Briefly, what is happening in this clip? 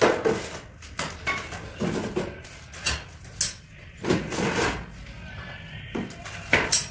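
Cardboard packaging being handled while an electric putty mixer is unboxed: box flaps and a cardboard insert rustling and scraping, with irregular knocks as the parts are pulled out and set down.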